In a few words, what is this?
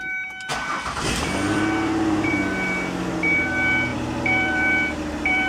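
car engine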